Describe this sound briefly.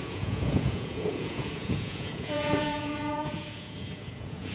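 Passenger train coaches rolling slowly on the rails, heard from an open coach doorway.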